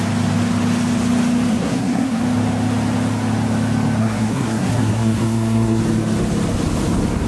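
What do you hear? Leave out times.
Bass boat's outboard motor running at speed, a steady drone, with wind rushing over the microphone.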